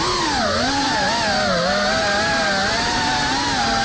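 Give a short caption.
Motors and propellers of a GEPRC Cinelog35 ducted FPV quadcopter, recorded by its onboard camera.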